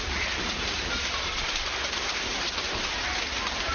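Steady, even rushing noise of water, like a stream or rain, holding level throughout with a low hum beneath it.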